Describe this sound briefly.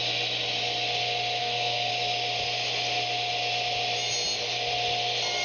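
Radial arm saw running with its blade cutting into a board, trimming a practice joint toward the line, a steady motor hum and whine under the cutting noise.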